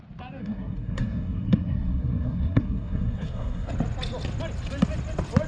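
A basketball bouncing on an outdoor hard court: separate sharp bounces a second or more apart, coming closer together near the end, with players' voices in the background from about halfway.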